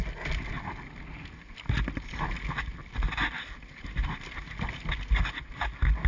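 Child's bicycle trailer rolling over cracked asphalt behind a bicycle: a low rumble with irregular knocks and rattles as it jolts over the bumps, loudest about two seconds in and near the end.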